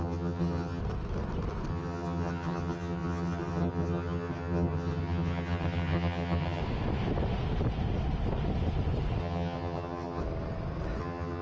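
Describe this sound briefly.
Wind rushing over the microphone of a camera on a moving road bike, a heavy steady rumble.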